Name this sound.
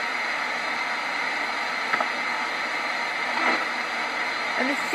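radio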